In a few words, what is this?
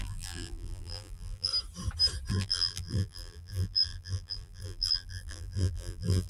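dog breathing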